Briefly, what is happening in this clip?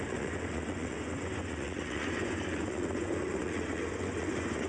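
VIA Rail passenger train passing close by.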